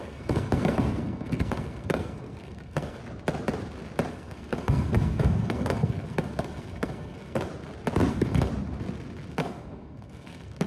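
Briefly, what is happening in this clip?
Fireworks display: a rapid, unbroken string of sharp bangs and pops.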